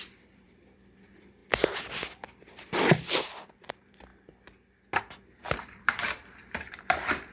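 Kitchen handling sounds as black pepper is added from a spice container to a bowl of seasoned raw oxtail and a fork works in the bowl: a quiet start, then irregular rattles, rustles and sharp knocks, busier in the second half.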